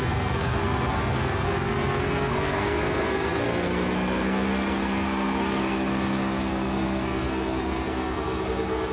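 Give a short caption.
Berliet mining dump truck's diesel engine running as the truck is driven.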